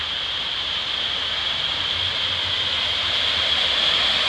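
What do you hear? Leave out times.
A small hatchback driving through a flooded street, its tyres throwing up spray.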